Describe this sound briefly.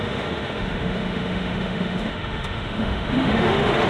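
New Holland Workmaster 55 tractor's diesel engine running.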